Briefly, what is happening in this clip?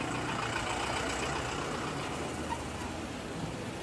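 Tractor diesel engine idling steadily, an even low running sound with no change in speed.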